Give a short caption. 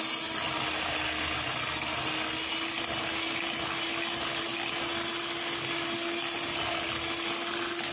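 Handheld electric mixer running at a steady pitch, its twin beaters whisking eggs and sugar in a plastic bowl with a rattling hum.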